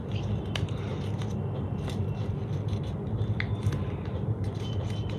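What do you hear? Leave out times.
Origami paper being folded and creased by hand, with light rustling and scattered sharp ticks and crackles of the paper, over a steady low hum.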